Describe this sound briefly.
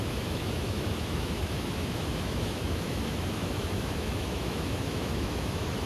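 Loud, steady rush of a waterfall's whitewater tumbling over boulders.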